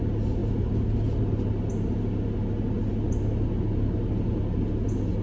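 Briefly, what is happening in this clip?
Mercedes-AMG C43's twin-turbo V6 engine and exhaust heard from inside the cabin while driving: a low, steady rumble.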